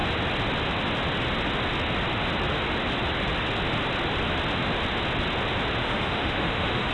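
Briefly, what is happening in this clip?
Loud, steady static hiss with no other sound in it, as from a cheap recorder's audio track filled with noise.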